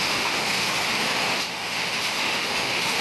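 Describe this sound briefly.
Heavy rain mixed with small hailstones falling on wet brick paving: a dense, steady hiss of countless small impacts.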